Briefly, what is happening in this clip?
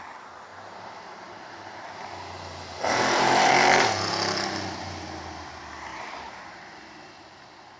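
V8 off-road trophy truck driving past close by on the street.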